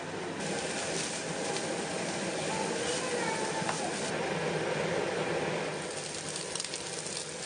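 Minced meat and onions sizzling in a frying pan as they are stirred with a wooden spoon, with crackles through the frying. The sizzle drops away briefly about halfway through, then returns.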